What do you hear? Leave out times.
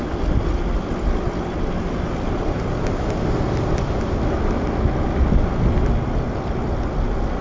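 Wind buffeting the microphone while riding a fat-tyre e-bike: a steady, rough low rumble, along with the bike's road noise.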